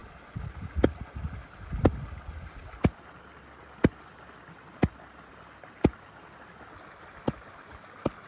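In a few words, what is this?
knocking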